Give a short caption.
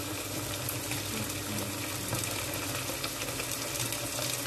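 Chicken pieces sizzling steadily as they sauté in curry paste in a stainless steel pot.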